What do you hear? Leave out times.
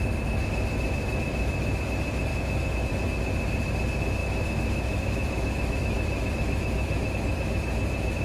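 Class 20 diesel-electric locomotive on the move, its English Electric engine running at a constant pitch with a steady high whine over the low rumble of the train on the track.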